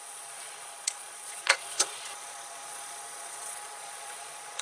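Sharp small metallic clicks and taps, the loudest a close pair about two seconds in, from a small screwdriver and the metal parts of a groove cutter's switch being handled and pried apart. A steady faint hum underneath.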